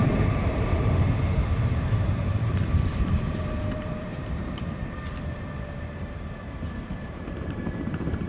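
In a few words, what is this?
electric train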